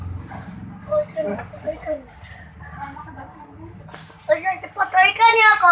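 People talking, faint in the first half and louder from a little before the end.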